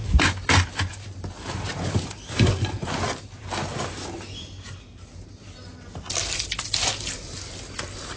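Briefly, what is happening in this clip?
Hands working wet clay and loose soil on the ground, with close crumbly scraping and crackling.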